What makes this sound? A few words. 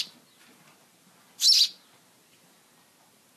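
sparrow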